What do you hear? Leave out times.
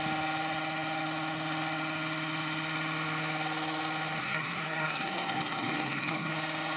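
Small-engine hedge trimmer running steadily at a constant pitch as shrubs are trimmed.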